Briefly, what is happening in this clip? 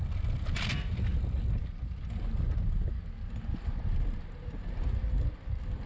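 Electric city bike ridden on pavement under power, with a heavy low rumble of wind on the microphone and rattles from the bike.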